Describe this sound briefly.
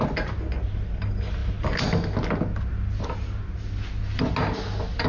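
Metal tools and engine parts knocking and clanking irregularly during hose fitting, with several louder knocks spread through, over a steady low hum.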